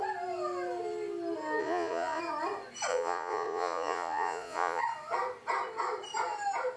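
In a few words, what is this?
dog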